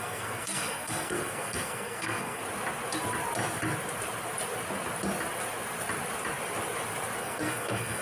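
Slotted spatula knocking and scraping against a nonstick frying pan in about a dozen irregular clicks while sweet potato leaves and garlic are stir-fried in oil, over a steady hiss.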